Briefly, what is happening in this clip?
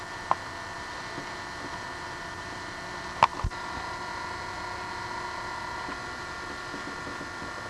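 A 1965 Sears 33⅓ rpm training LP's lead-in groove playing: steady surface hiss and hum with a few sharp pops.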